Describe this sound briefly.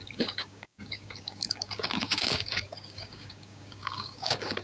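Crisp toasted rumi-cheese bread slices being bitten and chewed, a quick run of dry crunches with now and then a louder sharp snap as a piece breaks.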